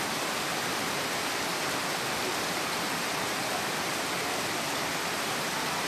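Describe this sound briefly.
Heavy rain falling steadily, a dense even hiss of rain mixed with running runoff water.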